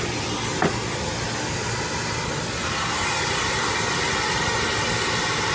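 A sharp knock about half a second in as a studio monitor is set down on its side on a table, over a steady rushing noise.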